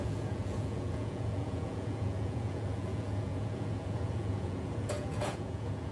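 A steady low hum from the kitchen, with two short clinks of a pan or utensil about five seconds in.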